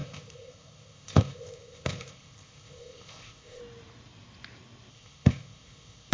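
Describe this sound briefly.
Basketball bouncing on a concrete driveway.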